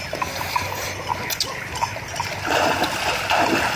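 Cooked clams being picked from a steel pot and eaten: scattered clicks and scrapes of clam shells over a steady watery hiss.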